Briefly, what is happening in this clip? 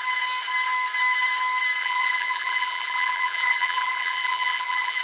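CNC 2535 mini router's spindle motor running with a steady high whine over a hiss, as its small bit cuts into a wooden board.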